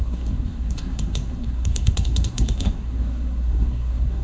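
A rapid run of sharp computer keyboard and mouse clicks lasting about two seconds in the middle, over a faint low steady hum.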